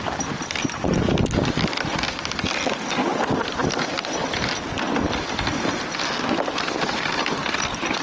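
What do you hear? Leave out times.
Dog sled moving over snow: a steady scraping hiss of the runners with a continual clatter of clicks and knocks from the sled and the running team.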